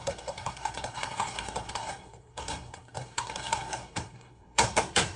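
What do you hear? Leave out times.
A spoon stirring thick mashed potatoes in a stainless steel pot, scraping and tapping against the pot.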